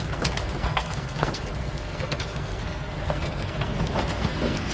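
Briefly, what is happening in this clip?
Rain and hail pelting a semi-truck cab's windshield and roof, heard from inside the cab: a steady wash of rain with many scattered sharp hits.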